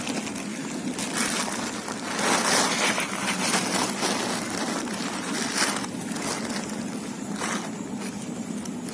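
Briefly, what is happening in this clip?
Thin black plastic bag crinkling and rustling in irregular bursts as a hand rummages through it, the bag holding a catch of small fish.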